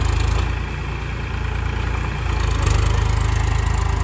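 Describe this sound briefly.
Powertrac Euro tractor's diesel engine running steadily under load while it pulls a rotavator through waterlogged mud.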